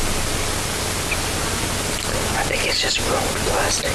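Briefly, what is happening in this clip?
A person whispering in a soft, breathy voice, with crisp 's' sounds.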